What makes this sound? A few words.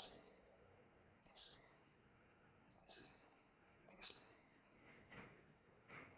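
goldfinch mule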